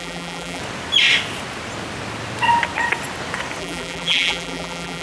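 A few short, faint bird chirps, spaced out by a second or more, over a quiet outdoor background.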